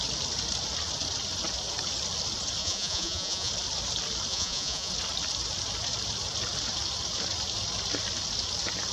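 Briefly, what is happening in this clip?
Small water cascade running steadily over rocks, a continuous trickling and splashing, with a few faint ticks now and then.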